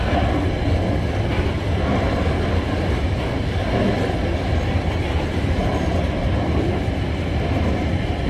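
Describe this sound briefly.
Empty bulk cement hopper wagons of a freight train rolling past, their wheels on the rails making a steady rumble.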